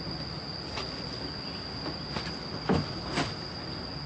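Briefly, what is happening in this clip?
Insects droning on one steady high note from the vegetation around the reservoir.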